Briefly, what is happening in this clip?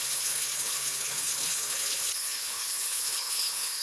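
Angle grinder with a flap disc grinding steel: a steady motor tone under a harsh abrasive hiss as old weld is ground off the truck frame's bracket mounts to prep them for welding. The pitch and level shift abruptly a few times.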